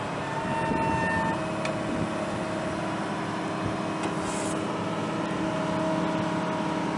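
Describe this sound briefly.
Kobelco SK220LC excavator's six-cylinder turbo diesel running steadily, with occasional short knocks and clunks.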